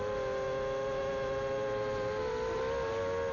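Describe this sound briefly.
Electric motors and propellers of an FPV aircraft, heard through its onboard camera: a loud, steady whine of several close tones whose pitch drifts up and down a little as the throttle changes. A faint, thin high whine sits steadily above it.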